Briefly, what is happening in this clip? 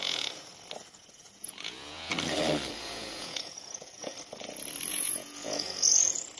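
Homemade drill driven by a 775 DC motor with a drill chuck, running and boring a small bit into plywood.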